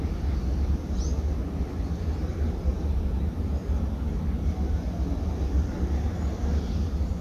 Cra., Medellín, Antioquia, Colombia - Ambiente barrio
Noviembre 9. El Poblado, Transversal 2
6.201793, -75.563104
5:40 am
Coordenadas:
Barrio el poblado, transversal 2
Descripción: Sonido en la madrugada en un barrio en el poblado.
Sonido tónico: Ambiente y sonido atmosfera del lugar.
Señal sonora: Personas que se escuchan hablando a veces en el fondo.
Técnica: Micrófono Estéreo con el celular.
Tiempo: 2:29 minutos
Integrantes:
Juan José González
Isabel Mendoza Van-Arcken
Stiven López Villa
Manuela Chaverra
November 2021